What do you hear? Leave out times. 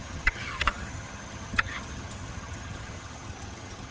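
Wood fire crackling in a mud oven over a low steady rumble, with a few sharper clinks from an enamel bowl and its spoon being handled.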